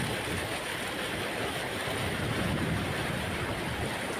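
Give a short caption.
Vehicle driving through deep floodwater: a continuous rush and slosh of water being pushed aside by the vehicle, with wind buffeting the microphone.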